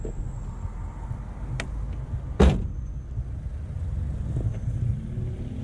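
Vehicle door slammed shut with one loud thump nearly three seconds in, a sharper click just before it, over the steady low rumble of an idling vehicle.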